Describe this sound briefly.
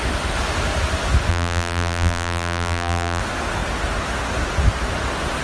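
Steady wash of small ocean waves breaking and running up the sand, with a gusty low rumble of wind on the microphone.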